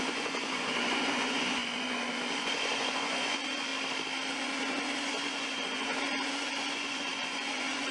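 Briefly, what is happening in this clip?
Electric hand mixer with twin wire beaters beating thick cake batter after the flour has been added, a steady motor whine.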